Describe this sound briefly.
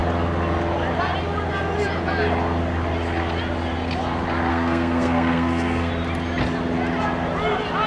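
A steady low mechanical hum runs throughout.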